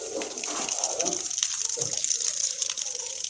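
Water running steadily from a tap, gushing into a drum or tank, louder from about half a second in.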